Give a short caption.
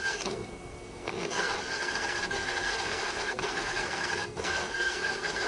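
Drill press slowly grinding a large hole saw through quarter-inch steel plate: a steady grinding with a thin high whine, the press short of torque for so large a bit.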